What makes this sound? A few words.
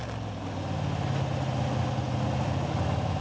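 truck engine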